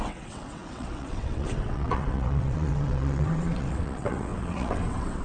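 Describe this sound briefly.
Road traffic.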